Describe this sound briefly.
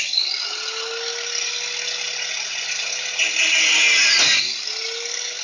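Handheld cut-off grinder cutting through a seized suspension bolt.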